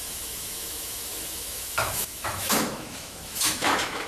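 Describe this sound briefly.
Machinery of a VDE insulation test rig running.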